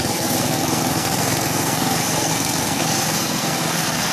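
Isuzu 93 diesel engine of a homemade tracked rice tractor running steadily as it drives along, with a rapid, even beat.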